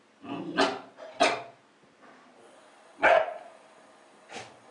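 Shetland sheepdog puppy barking at its own reflection: four short, sharp barks, the loudest a little past the middle.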